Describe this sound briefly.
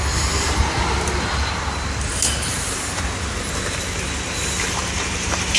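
Steady low engine rumble of road traffic going by.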